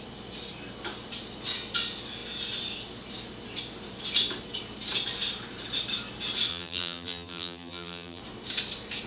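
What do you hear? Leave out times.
Sound playback from a Bell & Howell 16mm projector (Model 2592 AX): a low hum with irregular crackles and pops.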